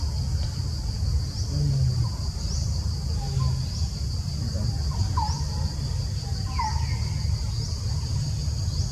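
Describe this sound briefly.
Steady high-pitched insect trilling.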